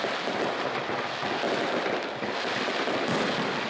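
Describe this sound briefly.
Aerial firework shells bursting in a dense, unbroken barrage of overlapping bangs and crackles.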